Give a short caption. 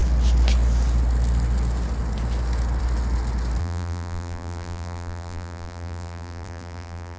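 Green branches burning in a metal barrel.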